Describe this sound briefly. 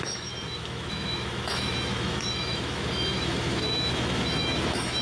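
Sumitomo hydraulic excavator's diesel engine running steadily.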